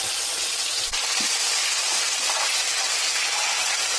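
Curry leaves sizzling in a hot pan, a steady frying hiss with one brief drop-out about a second in.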